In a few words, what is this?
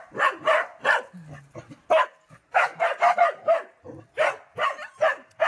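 dog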